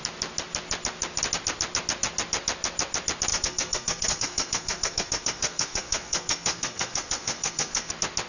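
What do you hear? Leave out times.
Ussuri bat echolocation calls made audible.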